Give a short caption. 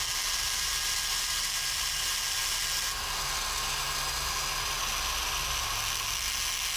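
Flex-shaft rotary tool running steadily as its bit grinds through the welded top cap of a stock fuel injector.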